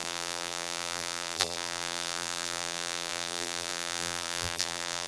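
Soy and oyster sauce with water boiling in a wok of stir-fried vegetables, a quiet steady hiss as the sauce reduces and thickens. One faint click about one and a half seconds in.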